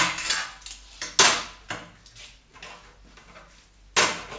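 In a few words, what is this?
tin snips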